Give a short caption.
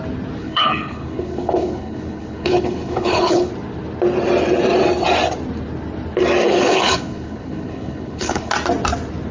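A knife blade scrapes chopped carrots off a cutting board into a cast iron pot: several rough scrapes, with carrot pieces tumbling into the pot.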